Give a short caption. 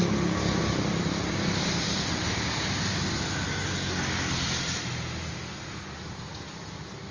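Motor vehicle engine noise from passing traffic, a low rumble that swells and fades several times.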